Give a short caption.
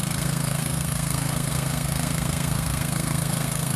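Doosan crawler excavator's diesel engine running at a steady, unchanging speed while it digs.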